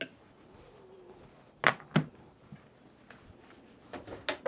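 A few sharp knocks and clatters as a hot metal muffin pan is fetched from the oven and handled in the kitchen: two loud knocks about two seconds in and a quick cluster of smaller clatters near the end.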